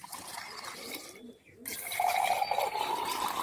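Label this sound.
pouring liquid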